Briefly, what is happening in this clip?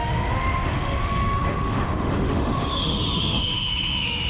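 Electric go-kart's motor whining as it drives a lap.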